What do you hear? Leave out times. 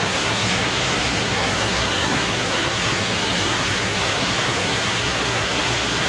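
River water pouring over a weir in full flood: a steady, dense rush and roar with a low rumble underneath.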